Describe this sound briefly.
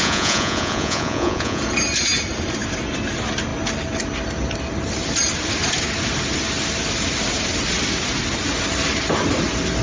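Power punch press with a hinge-cutting die stamping steel strip.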